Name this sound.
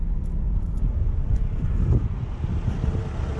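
car engine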